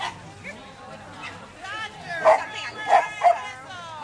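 Dog barking, three loud short barks in quick succession in the second half.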